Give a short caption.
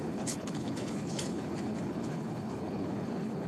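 Steady cabin rumble of an Airbus A350-900 in flight, heard from a window seat: engine and airflow noise with its weight low down.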